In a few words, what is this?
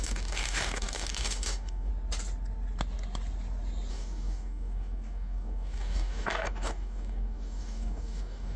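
card pack wrapper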